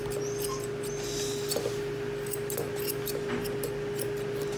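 Grooming scissors snipping the hair around a dog's front foot, a scattered run of short sharp snips as the foot is bevelled round. A steady low hum runs underneath.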